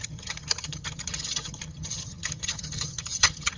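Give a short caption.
An Upper Deck hockey card pack's silver foil wrapper being torn open and crinkled in the hands.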